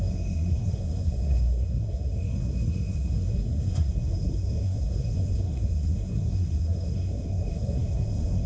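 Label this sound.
rumble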